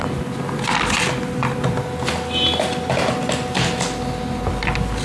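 Irregular light clicks and taps of a glass electric kettle and its plastic handle and parts being handled and moved about on a table.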